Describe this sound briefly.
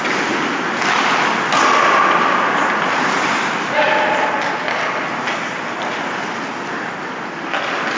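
Ice hockey being played on an indoor rink: a steady scrape of skates on the ice, sticks and puck knocking now and then, and players' voices calling out.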